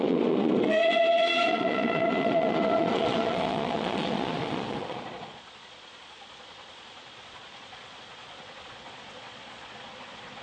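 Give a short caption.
Narrow-gauge steam train passing: the locomotive working and the carriages rattling by, with a few steady ringing tones above the rumble.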